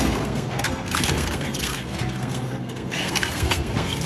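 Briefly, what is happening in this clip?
Industrial twin-shaft shredder with hooked cutter discs crushing and tearing cast metal engine parts: dense cracking and crunching over the steady low drone of the drive. The sound changes abruptly a few times.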